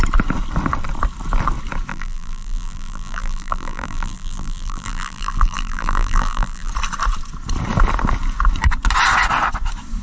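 Close handling noise as a hooked trout is reeled up through a hole in the ice and landed: a dense run of small clicks, scrapes and rustles. There is a sharp knock about eight and a half seconds in, then a short scraping rush.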